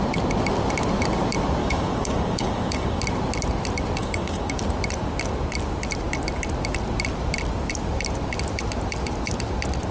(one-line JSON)
{"title": "Prague, under Most Legií - drain pipe dripping", "date": "2012-10-04 12:05:00", "description": "water drips from a drain pipe onto a pebble stone. recorded during the Sounds of Europe Radio Spaces workshop.", "latitude": "50.08", "longitude": "14.41", "altitude": "191", "timezone": "Europe/Prague"}